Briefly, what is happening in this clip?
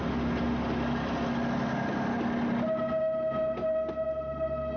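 A diesel railcar approaching and passing close by.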